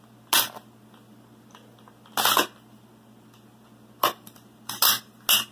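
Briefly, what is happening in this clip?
Sharp metallic clacks, about eight spaced unevenly with one doubled, from the action of an empty AR-15-style rifle being worked by hand. The bolt carrier and charging handle clack as the action is cycled and slams closed.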